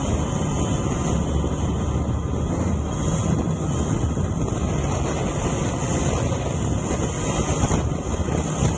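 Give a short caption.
Multirotor drone's motors and propellers whirring steadily, heard from a camera mounted on the drone, with wind on the microphone.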